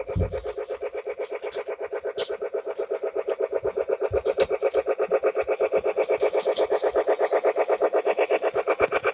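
Toy train running round its track, making a steady rhythmic buzz of about eight pulses a second. A few low bumps near the start come from the phone being handled.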